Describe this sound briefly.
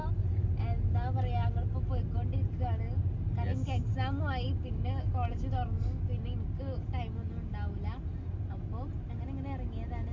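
Steady low rumble of a moving car heard inside the cabin, under lively conversation.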